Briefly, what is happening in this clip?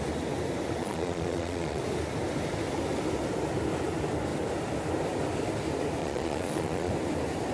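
Shallow mountain stream rushing over rocks close by, a loud, steady roar of water.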